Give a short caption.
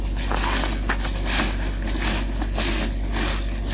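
Small plastic wheels of a kid's ride-on spinner scooter scraping and swishing over wet, gritty concrete and slush, in a string of short rough swishes.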